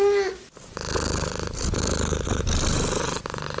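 A cat's meow, held and then dropping slightly as it ends about half a second in, followed after a brief pause by about two and a half seconds of fast, rattling cat purring.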